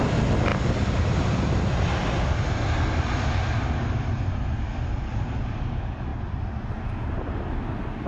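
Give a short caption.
Twin jet engines of a Jetstar Airbus A320-family airliner spooling up to takeoff power: a rising whine over a loud, steady roar.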